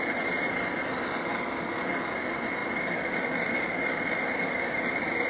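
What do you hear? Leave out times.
Small butane torch burning with a steady hissing rush and a thin steady whistle, its turned-down flame being swept over the sawn edges of acrylic to melt and clear the frosted surface.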